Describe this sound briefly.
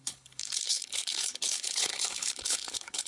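A foil trading-card pack being torn open and its wrapper crinkled in the hands.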